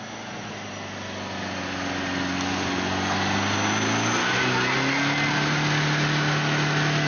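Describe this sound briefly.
Toyota Hilux pickup's engine running under load as the truck works in deep mud.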